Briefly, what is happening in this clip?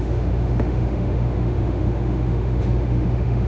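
A steady low mechanical hum, like a fan or appliance running, with a few faint clicks.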